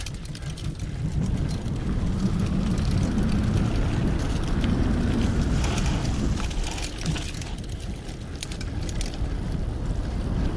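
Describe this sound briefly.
Mountain bike being ridden, with wind buffeting the microphone and frequent small rattles and clicks from the bike over the ground.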